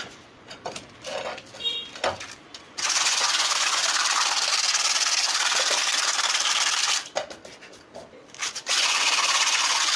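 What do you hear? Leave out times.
A stiff brush scrubbing back and forth across the rough face of a cast concrete weight plate.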